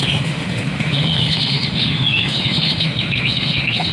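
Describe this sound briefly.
Wild birds calling in rapid runs of short high chirps.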